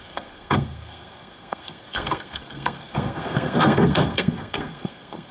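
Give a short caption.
Knocks and thumps of camping gear being handled in a canoe hull, with the rustle of a bag being lifted out. A few separate knocks.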